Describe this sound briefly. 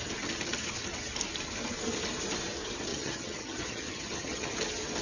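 Water pouring in a thick stream from a top-load washing machine's detergent dispenser into the drum, splashing steadily into the sudsy water as the tub fills.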